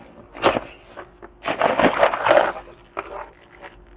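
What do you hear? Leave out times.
Cardboard box being handled and opened, its flaps scraping and knocking in short irregular bursts.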